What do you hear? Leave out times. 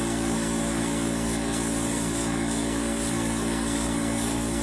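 Small electric tank air compressor running steadily with a constant motor hum. Air hisses from a paint spray gun over it, dropping away briefly a few times as the trigger is let off.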